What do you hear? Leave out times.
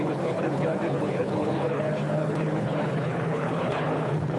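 Engines of a pack of saloon race cars running together at racing speed: a steady drone of many overlapping engine notes.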